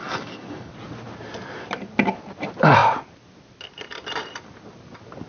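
Hand tools and metal engine parts being handled in close quarters: scattered small metal clicks and clinks, a brief louder sound falling in pitch about two and a half seconds in, and a quick run of bright metallic clinks right after it.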